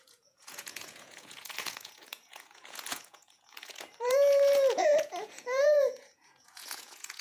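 Plastic biscuit wrapper crinkling as a baby handles the packet. A little past halfway the baby gives two short high-pitched vocal sounds, one held and falling away, the other a brief rise and fall.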